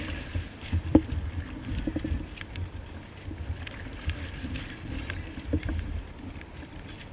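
Choppy sea water sloshing and splashing against a kayak hull under a steady low rumble. Scattered clicks and knocks run through it, with one sharp knock about half a second in.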